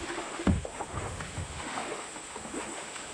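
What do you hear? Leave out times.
Kayak paddling down a shallow, rippling creek: water splashing and rushing around the hull and paddle, with a few sharp low thumps.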